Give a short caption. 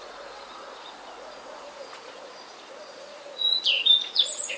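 Birdsong.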